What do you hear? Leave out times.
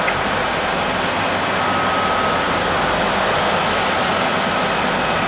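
Diesel engines of a heavy hydraulic excavator and a rigid dump truck running steadily under load, with a thin steady whine over the engine noise for much of the time.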